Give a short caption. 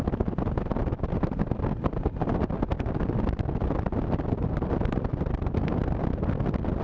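Ranger bass boat under way at speed: steady outboard and hull noise on the water, heavily buffeted by wind on the microphone, with frequent short knocks as the hull meets the chop.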